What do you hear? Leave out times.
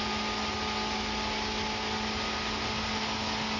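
Seibu 2000 series electric train running at a steady speed: a continuous rumble of wheels on rail with a steady whine from the motors and gears held at one pitch.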